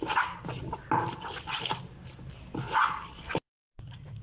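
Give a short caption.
Metal spoon stirring and scraping in a stainless-steel bowl, mixing flour and chilli powder into a thick batter, with irregular clicks, scrapes and a few ringing clinks against the bowl.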